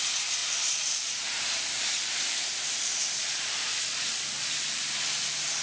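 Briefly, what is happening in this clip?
Compressed air hissing from a blow nozzle on an air hose, a steady hiss that swells now and then, drying freshly gold-coated parts on their racks.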